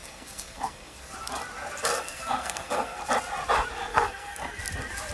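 A dog breathing in quick short puffs, about two or three a second, while it sniffs along the ground, starting about one and a half seconds in and easing off near the end.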